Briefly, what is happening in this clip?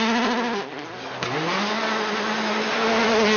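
World Rally Car engines, 1.6-litre turbocharged four-cylinders, driven flat out on gravel in several passes. Each engine note climbs and drops repeatedly through gear changes and lifts off the throttle, over the hiss of the tyres on gravel.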